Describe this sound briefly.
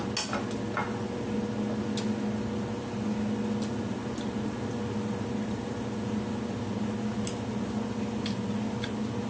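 A steady hum with several fixed tones runs throughout.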